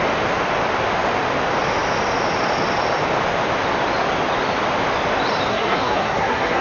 Soundscapes > Nature
AMBForst MTR Distant Creek, Animals, Birds 01 ShaneVincent PCT25 20250713
Distant flowing water, birds, animals, and general forest ambience. This recording, along with the others in this pack, were taken during a 50-day backpacking trip along a 1000 mile section of the Pacific Crest Trail during the summer of 2025. Microphone: AKG 214 Microphone Configuration: Stereo AB Recording Device: Zoom F3 Field Recorder
animals, birds, distant-water, field-recording